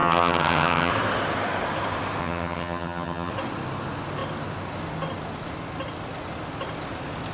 Ul. Ive Lole Ribara, Rijeka, Croatia - New Audible Traffic Sign
Audible traffic sign with voice announcement